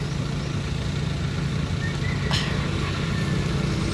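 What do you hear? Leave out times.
Tracked rice carrier's engine idling steadily, a low even hum with no revving.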